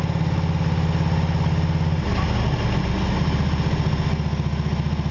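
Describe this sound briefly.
Harley-Davidson Road King's V-twin engine running steadily, its low note briefly changing a few times.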